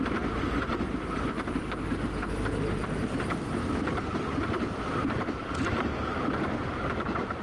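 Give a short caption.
Passing 15-inch-gauge steam train, with a steady running noise throughout.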